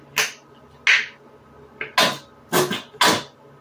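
A run of six short, sharp wet clicks and squishes in quick succession, spaced about half a second apart, with a louder group in the second half.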